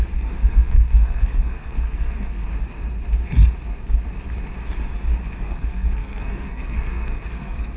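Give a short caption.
Wind buffeting an action camera over the low rumble of a mountain bike rolling on a gravel forest road, with sharp knocks from bumps now and then.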